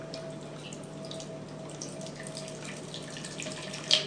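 Beer poured in a thin stream from a can into a pot: faint trickling with scattered small ticks, and one sharp click about four seconds in.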